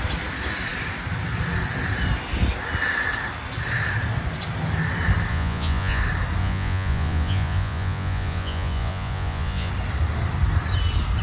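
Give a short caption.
Crows cawing.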